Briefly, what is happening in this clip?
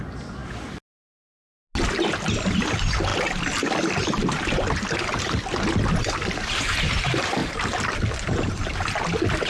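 Water lapping and splashing against a kayak hull, a continuous uneven wash with small ticks and knocks.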